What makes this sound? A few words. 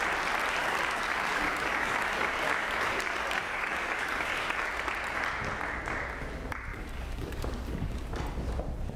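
applause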